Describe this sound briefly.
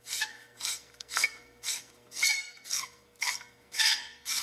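Yankee Hill Machine diamond forearm being twisted by hand onto the threaded barrel nut of an AR-15 upper.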